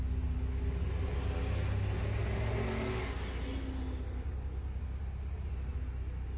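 A vehicle driving on the road: a steady low engine and road rumble, with the engine note swelling and rising about one and a half to two and a half seconds in, then easing off.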